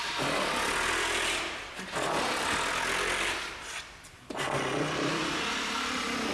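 Saxophone and clarinet played with breathy air sounds, mostly unpitched rushing air through the instruments, in three swells separated by short breaks, with faint low pitched tones under the last one.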